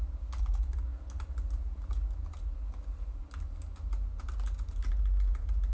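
Typing on a computer keyboard: irregular keystroke clicks at an uneven pace, over a steady low hum.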